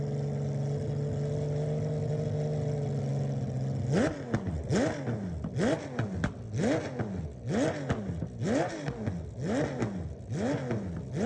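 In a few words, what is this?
car engine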